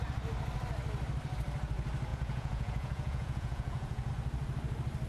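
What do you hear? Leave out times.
Motor scooter engine running steadily as it tows a passenger cab along a street, a continuous low rumble heard from the cab, with voices talking over it.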